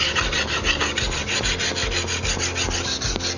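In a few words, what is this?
sharpening stone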